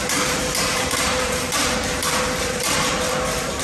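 A regular clack about twice a second, each with a short ringing tail, over a steady hum.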